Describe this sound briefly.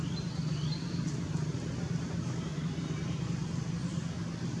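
Steady low motor hum, even in level throughout.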